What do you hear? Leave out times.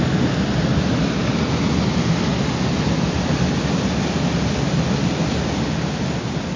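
Small cascading waterfall pouring into a rocky pool: a steady rush of falling water.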